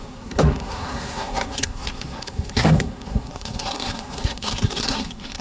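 Rustling and scraping of a stiff polypropylene drainage mesh being handled and pressed against a wall, with many small ticks and two sharp knocks about two seconds apart.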